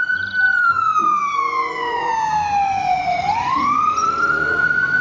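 Ambulance siren in wail mode. The pitch peaks about half a second in, falls slowly for nearly three seconds, then climbs again before cutting off suddenly near the end.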